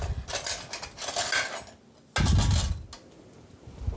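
Kitchen utensils and metal ware clinking and clattering as they are rummaged through in search of a spatula. A louder dull knock comes about two and a half seconds in.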